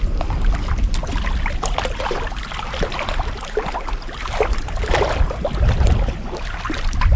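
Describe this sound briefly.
Wind buffeting the microphone with a steady low rumble, and small wind-driven waves lapping on a rocky lakeshore.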